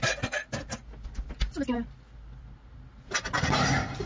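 Scattered clicks and knocks of things being handled, a brief voice-like sound falling in pitch about two seconds in, then louder clattering and rustling close to the microphone near the end.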